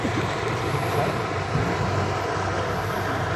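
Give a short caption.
Steady low drone of a motor boat's engine out on the river, over an even wash of outdoor noise.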